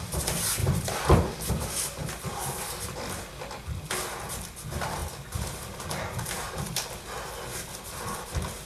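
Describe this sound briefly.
Irregular thumps and slaps of bare feet stepping and shuffling on foam training mats, mixed with hands and bodies making contact during light bare-knuckle drilling.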